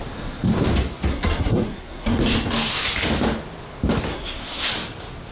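Footsteps on a debris-strewn floor: irregular knocks, crunches and scrapes of broken material underfoot, thinning out in the last couple of seconds.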